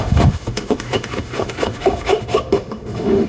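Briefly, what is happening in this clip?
Metal fork whisking lemon glaze in a ceramic bowl: quick, irregular scraping and clinking of the tines against the bowl's sides and bottom.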